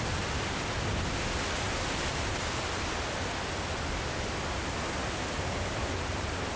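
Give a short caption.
Strong wind gusting through trees and grass, a steady rushing that swells several times.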